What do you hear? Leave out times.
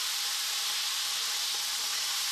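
Chicken drumsticks frying in hot oil in a non-stick wok, a steady high sizzle; they are being seared to take on colour.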